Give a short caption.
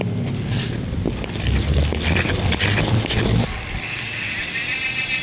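Rear wheel of a Campagnolo wheelset spun by turning the crank.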